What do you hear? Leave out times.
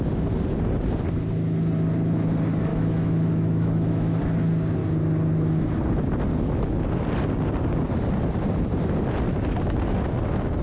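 Barcrusher 730HT hardtop boat under way at speed on open sea: a steady engine drone mixed with wind on the microphone and water rushing past the hull.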